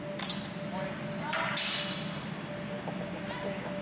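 Longsword blades clashing in a fencing bout: a light tap about half a second in, then one loud clash just before the middle that leaves a high metallic ring fading over a second or so.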